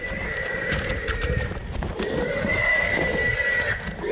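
Wild hog squealing in long, wavering, high-pitched squeals.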